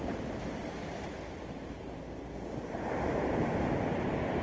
台東海濱公園, Taitung City - sound of the waves
Waterfront Park, sound of the waves, Beach at night, The sound of aircraft flying
Zoom H2n MS + XY